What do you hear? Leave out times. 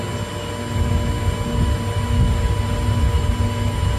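Small electric hydraulic pump motor on a test rig running steadily, a hum with a held high whine, over low handling rumble.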